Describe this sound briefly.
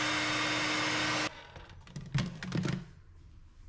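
A Panasonic hair dryer is switched on and blows.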